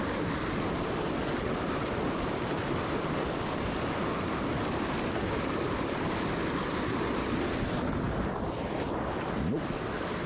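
Steady rush of swift, rain-swollen river water churning white over rocks and a concrete edge. A brief knock about nine and a half seconds in.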